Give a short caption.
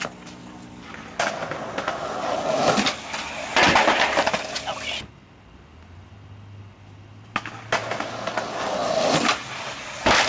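Skateboard rolling on pavement with sharp clacks and bangs as the board and the skater hit the ground. There are two runs with a quieter gap between them, and each ends in a fall.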